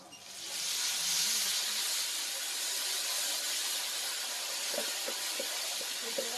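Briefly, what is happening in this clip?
Wet chopped tomato and peppers dropped into hot fat on a wide iron griddle pan.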